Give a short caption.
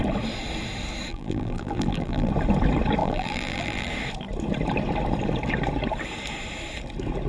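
Scuba diver breathing underwater through a regulator.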